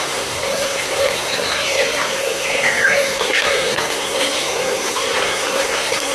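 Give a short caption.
Tongan birds calling faintly.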